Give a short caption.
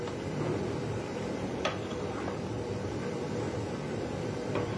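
Steady rumbling noise from a large aluminium pot of rice at a rolling boil over its fire.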